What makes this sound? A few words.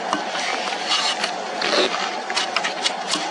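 handling noise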